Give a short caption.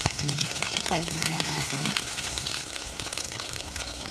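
Olive oil sizzling in a frying pan as fried sardines are lifted out, with many sharp crackles and clicks through the hiss.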